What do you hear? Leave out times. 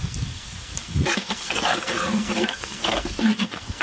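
Chopped vegetables frying in oil in a large cooking pot, sizzling, while a metal ladle stirs and scrapes through them in repeated strokes.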